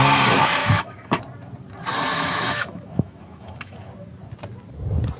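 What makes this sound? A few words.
electric drill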